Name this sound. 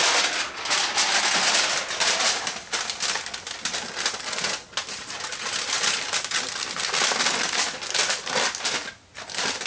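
aluminium foil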